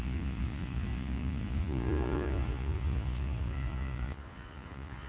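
A train horn sounds one short chord about two seconds in, over a low rumble that drops away about four seconds in.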